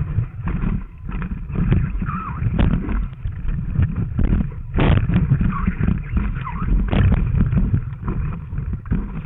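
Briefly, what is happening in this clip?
Wind and water rushing over a camera mounted low on a kiteboard riding a wave, a dense low rush broken by irregular knocks and splashes.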